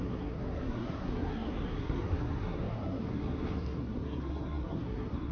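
Skyreach Bushcat light sport aircraft's engine and propeller running at low power as it rolls over a grass strip after landing, a loud, steady rumble. A steady hum joins in about four and a half seconds in.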